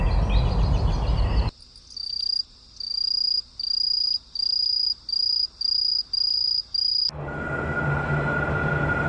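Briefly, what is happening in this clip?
Layered ambience in three parts, each cut in abruptly. First a steady rushing noise.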